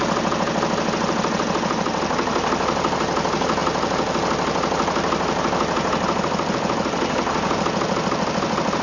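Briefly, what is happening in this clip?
Front-end loader's engine running steadily at a constant speed.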